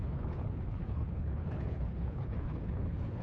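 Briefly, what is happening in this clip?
Wind rushing loudly over the microphone of a motorcycle on the move, with the 2014 Yamaha FZ-09's three-cylinder engine running steadily underneath.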